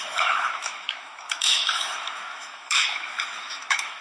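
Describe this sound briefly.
Ice hockey play: skates scraping the ice, with sharp clacks and knocks of sticks, puck and boards.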